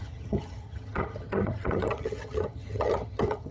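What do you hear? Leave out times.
A glass storage container being handled and set on a wooden countertop: a few knocks and scrapes.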